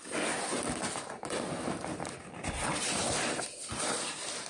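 Black cardboard product box being handled and shifted on a wooden tabletop: rustling and scraping of card, with a sharp tap about one and a half seconds in.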